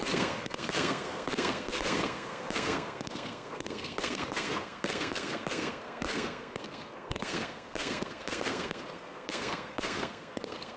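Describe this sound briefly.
Funke aerial fireworks going off.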